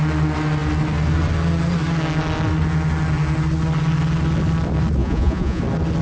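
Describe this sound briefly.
FPV quadcopter's motors and propellers humming steadily while it hovers, the pitch wavering slightly with small throttle changes.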